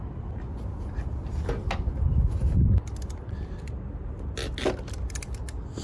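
Steel hand tools clinking as a ratchet, extension bar and universal-joint spark plug socket are fitted together and seated in a spark plug well: a few sharp metal clicks, with a dull low knock about two and a half seconds in.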